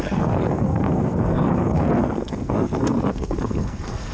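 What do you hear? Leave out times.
Water rushing along the hull of a pedal-drive fishing kayak being pedalled hard from a start, with wind buffeting the microphone.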